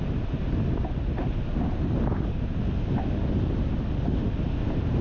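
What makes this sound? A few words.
wind noise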